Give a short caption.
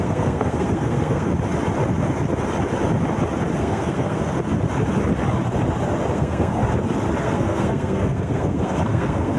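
Steady wind noise on the microphone of a moving motorcycle, mixed with road and engine noise.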